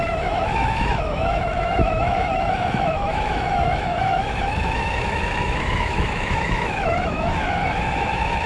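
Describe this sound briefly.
RC4WD Bully 2 rock crawler's electric motor and geartrain whining as it is driven.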